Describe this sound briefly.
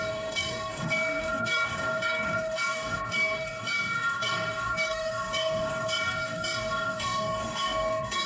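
Norfolk & Western 611, a Class J 4-8-4 steam locomotive, standing with its air pumps beating in a steady rhythm over a constant whine and hiss.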